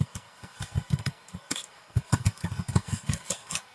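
Typing on a computer keyboard: quick, uneven keystrokes in two runs, with a short pause about a second in.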